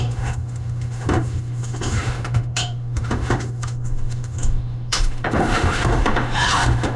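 Stainless steel colander clattering in a steel sink as pieces of fresh coconut are turned over and knocked about in it by hand: scattered clinks and knocks, some with a short metallic ring, getting busier in the second half.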